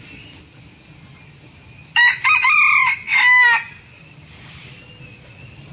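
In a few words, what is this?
junglefowl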